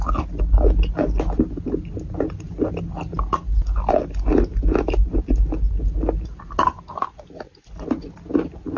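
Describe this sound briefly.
A person biting and chewing chalk, with close, irregular crunching.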